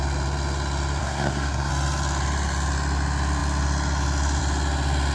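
Mahindra 575 XP Plus tractor's four-cylinder diesel engine running steadily under load as it pulls a cultivator through the soil, its revs holding without dropping.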